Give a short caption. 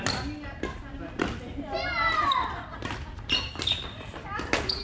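Badminton rally on a wooden hall floor: sharp, irregular racket-on-shuttlecock hits and brief high shoe squeaks, with voices in the background.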